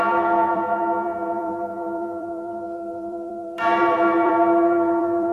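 A large bell struck twice, about four seconds apart, each stroke ringing on and fading slowly.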